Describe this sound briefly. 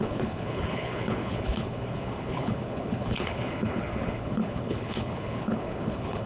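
Fingernails picking and scratching at the edge of a dried Titebond II wood glue film on a vinyl record, trying to lift it to peel it off.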